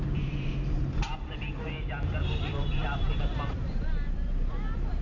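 Engine and road noise heard from inside a moving vehicle, steady and loud, with the engine note changing a little under one and a half seconds in. Voices and street sounds come through in the background.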